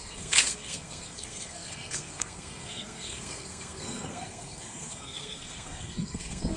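Domestic hens clucking softly as they feed, with a few short clicks, and one steady, held hen call near the end.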